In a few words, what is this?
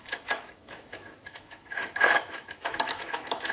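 bolts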